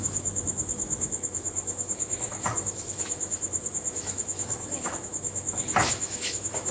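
A cricket trilling steadily, a high, fast-pulsing trill that never breaks. A few light knocks sound over it, the loudest about five and a half seconds in.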